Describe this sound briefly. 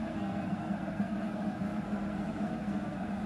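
Train at the station running with a steady hum, its pitch unchanging.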